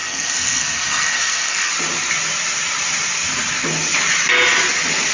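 Fried okra and potato pieces sizzling in a kadhai of hot oily masala as they are stirred in with a metal ladle, a steady frying hiss. About four seconds in, the ladle strikes the pan once with a sharp clang.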